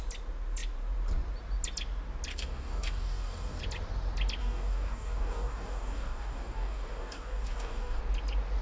all the mornings of the ... - feb 12 2013 tue